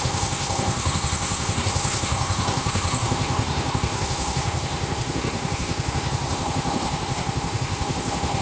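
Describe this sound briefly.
Two-stroke chainsaw idling steadily.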